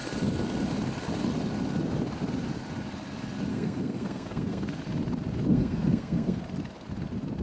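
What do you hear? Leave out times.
Eurocopter AS350 Écureuil helicopter lifting off and flying by: steady rotor beat under a thin high turbine whine.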